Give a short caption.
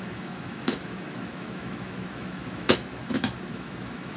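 A cardboard gift box being opened by hand: a few short, sharp clicks and knocks from the box and its contents, over a steady low hum.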